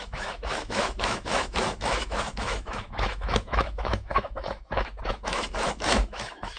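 A damp cloth rubbing quickly back and forth over a laptop's keyboard and plastic palm rest, a steady run of short wiping strokes, several a second.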